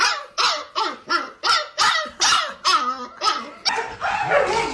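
Husky puppy barking in quick, evenly spaced yelps, about two or three a second, each dropping in pitch. The yelps stop a little under four seconds in, and a more continuous, noisier sound takes over.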